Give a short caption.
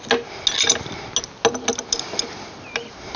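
Scattered light metallic clicks and clinks from an open-end wrench working on hydraulic fittings while a quick coupler is loosened from the loader manifold.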